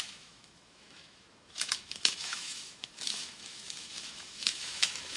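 A single axe strike on a felled pine just after the start. About one and a half seconds in, a run of crackling and rustling begins: dry pine branches and needles being pushed and dragged through the undergrowth, with twigs snapping.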